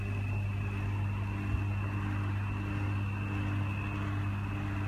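A steady low mechanical hum with a thin, steady high whine above it, and one brief bump a little under two seconds in.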